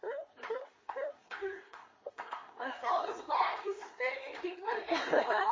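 A ping-pong ball clicks off the table and paddle several times in the first half. From about halfway, voices and laughter take over.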